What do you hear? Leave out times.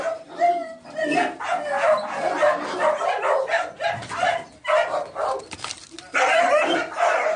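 Chained hunting dogs barking and yipping in rapid, near-continuous bursts.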